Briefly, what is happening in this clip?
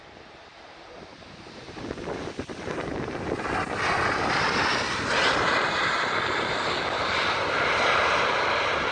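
Boeing 737 jet airliner landing.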